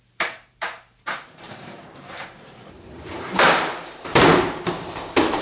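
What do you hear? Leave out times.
Skateboard deck and wheels clacking against a wooden launch ramp and pavement in a string of sharp knocks. Later come a few louder, heavier crashes as a skater stomps on the board on a concrete floor and falls.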